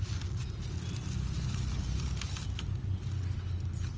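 Steady low rumble with a few sharp clicks and crinkles of a plastic bag and lidded plastic takeaway container being handled.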